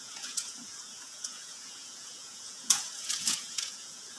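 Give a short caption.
Scattered clicks and crackles from a woven basket being handled and set down on dry leaf litter.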